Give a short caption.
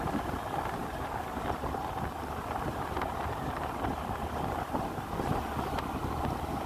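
A vehicle running steadily along a road, with wind rushing over the microphone.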